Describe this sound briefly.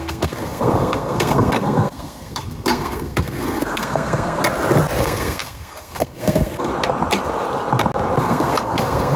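Skateboard wheels rolling over rough concrete, with repeated sharp clacks of the board hitting the ground. The rolling drops out briefly a few times.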